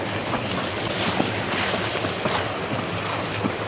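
An Alaskan Malamute wading through a shallow creek, its legs splashing in the water, over the steady rush of the flowing stream.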